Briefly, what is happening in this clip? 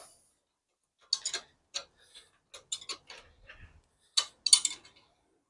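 Irregular metal clicks and clinks from a motorcycle jack being handled.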